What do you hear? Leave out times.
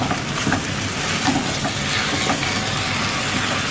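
Giant prawns and parboiled taro corms sizzling in oil and spice paste in a nonstick wok, stirred with a silicone spatula: a steady frying hiss with faint scrapes and taps of the spatula, the dry frying (kosha) stage of the curry.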